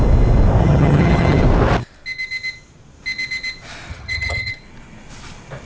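A loud low rumble cuts off abruptly about two seconds in. It gives way to a bedside alarm clock beeping in three short groups of rapid beeps, about a second apart, which stop after the third.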